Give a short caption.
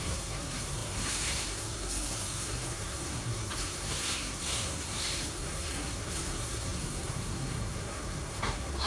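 Chicken pieces sizzling on a steel flat-top griddle, a steady hiss, while a metal spatula scraper works them on the plate.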